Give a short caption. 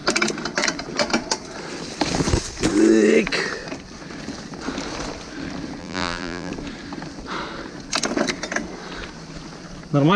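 Mountain-bike ride noise on a dirt road: wind buffeting the action-camera microphone over the rumble and steady hum of knobby tyres rolling on hard-packed ground.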